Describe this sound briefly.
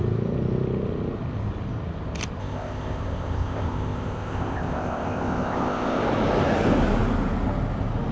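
Road traffic: several motor vehicles, motorcycles among them, passing one after another, each swelling up and fading away over a steady outdoor background.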